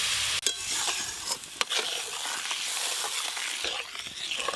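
Spice paste sizzling in hot oil in a metal kadai while a metal spatula stirs it. There is a steady hiss, and the spatula scrapes and clicks against the pan a few times between a half and two seconds in.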